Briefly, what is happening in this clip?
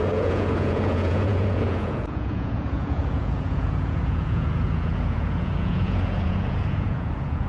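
Heavy diesel logging trucks passing on the road, their engines running steadily under a haze of tyre and traffic noise from passing cars.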